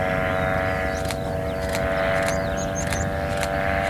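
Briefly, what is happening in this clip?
Viera ultralight airplane in flight, its Simonini Mini 3 two-stroke engine and propeller giving a steady buzzing drone that swells slightly as the plane passes.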